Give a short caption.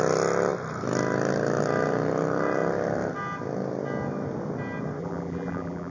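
Police motorcycle engine pulling away and accelerating.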